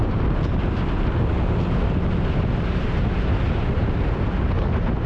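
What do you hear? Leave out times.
Wind rushing over the microphone with the steady running noise of a 2016 Honda Gold Wing F6B at highway speed.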